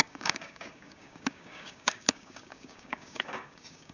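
Handling noise as a camera is fitted onto an auto-tracking tripod mount: a string of irregular light clicks and knocks, with a sharper pair about two seconds in.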